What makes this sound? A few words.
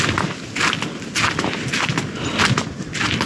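footsteps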